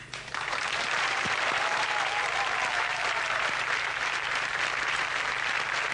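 Studio audience applauding. The applause starts about half a second in and then holds steady.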